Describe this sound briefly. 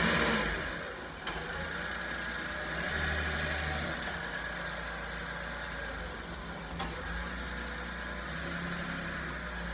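1996 Mitsubishi Minicab kei truck's small three-cylinder engine idling steadily.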